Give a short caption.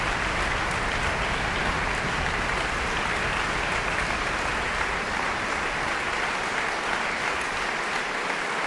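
Concert audience applauding.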